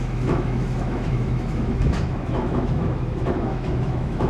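Steady low hum and rumble of driving-range background noise, with a few faint clicks scattered through it.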